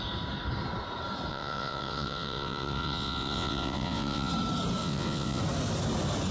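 Twin-engine jet airliner flying low overhead on final approach: loud engine rumble with a steady high fan whine, growing louder as it passes over, with a slowly falling sweep in the rumble.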